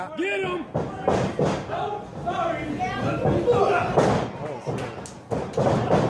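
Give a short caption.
Wrestlers' bodies slamming onto the wrestling ring's canvas several times, thuds that shake the ring, mixed with spectators shouting and yelling.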